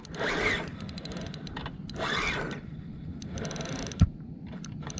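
Spinning reel clicking in fast fine ticks while a hooked catfish is played, with two soft whooshes about half a second and two seconds in and a single sharp tick near the end.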